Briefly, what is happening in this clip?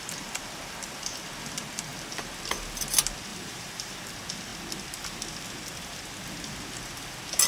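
Cellophane wrapper crinkling as a pack of mosquito coils is unwrapped and the coils pulled apart, over steady rain.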